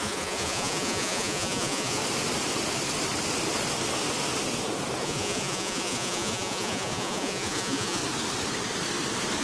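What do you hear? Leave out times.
Waterfall rushing steadily.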